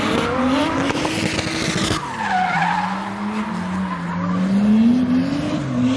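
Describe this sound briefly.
A car drifting: its engine revs up and down over and over while the tires screech and smoke against the pavement.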